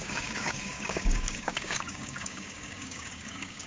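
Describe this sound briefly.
Spring water pouring from a plastic pipe and splashing onto rocks, a steady rush that slowly fades. A few sharp knocks sound now and then.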